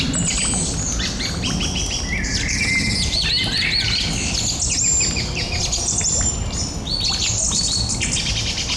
Ton (former clay mining area), little fishpond, dripping drain, evening birds, planes crossing, almost night
2 June 2010, 22:00